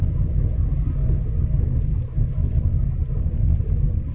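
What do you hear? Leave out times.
Car driving at steady speed, heard from inside the cabin: a constant low rumble of road and engine noise.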